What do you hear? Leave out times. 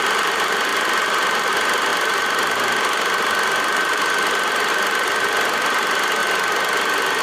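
A steady machine-like whir over hiss.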